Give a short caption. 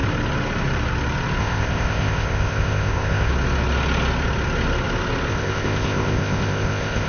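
Massey Ferguson 6170 tractor's diesel engine running steadily while its forklift attachment unloads a plough. The engine note strengthens at times.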